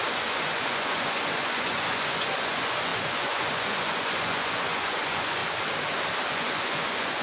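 Steady, even hiss of background noise, with a few faint clicks from chewing and handling food, one slightly louder near the end.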